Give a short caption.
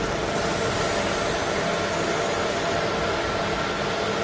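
Laser marking machine engraving a stainless steel plate: a steady machine hum with fan noise and a few steady tones.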